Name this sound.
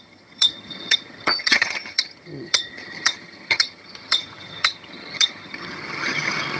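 hammer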